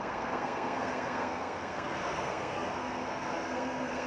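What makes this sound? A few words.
engine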